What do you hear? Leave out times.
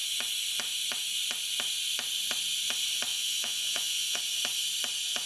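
DC-pulsed TIG welding arc fusing stainless steel.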